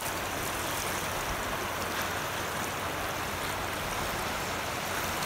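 Small waves lapping on a rocky shoreline: a steady wash of water with faint small splashes.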